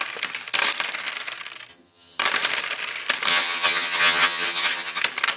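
A dense clatter of many small hard objects clinking together, in two long runs broken by a short gap about one and a half seconds in.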